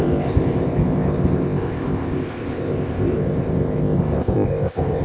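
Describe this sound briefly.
Kawasaki R160B subway train with Siemens propulsion running at speed between Court St and Whitehall St, most likely in the tunnel under the East River: a steady rumble of wheels on rail with a few faint whining tones that come and go.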